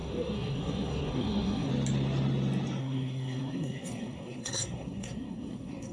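Metal forks clinking and scraping on plates of baked macaroni during eating, a few sharp clinks standing out, the loudest cluster about four and a half seconds in, over a steady low hum.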